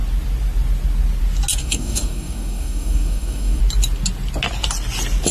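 Light metallic clicks from a pair of Lobster TP200 steel slip-joint pliers being opened, closed and handled. A couple of clicks come about one and a half seconds in, then a quicker cluster near the end with one louder click.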